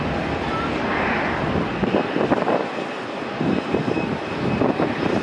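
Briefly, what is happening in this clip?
Jet engine noise of a Boeing 737 BBJ climbing away after takeoff: a steady, dense rumble.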